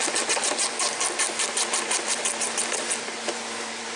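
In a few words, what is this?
ratchet wrench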